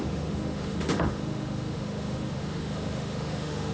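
Lawn mower engine running steadily in the background, with two knocks, one at the very start and another about a second in, as a large painted canvas is set in place.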